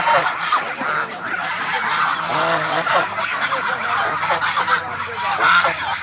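A flock of domestic geese honking, many calls overlapping without a break.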